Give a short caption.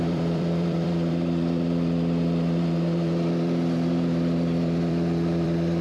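Engine drone at a constant speed, one steady low hum with a stack of overtones that does not rise or fall, heard from inside the vehicle.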